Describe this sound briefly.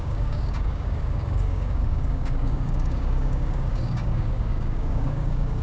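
Semi-truck's diesel engine running steadily at low speed while the truck is manoeuvred into a parking spot, heard from the cab, with a few scattered clicks.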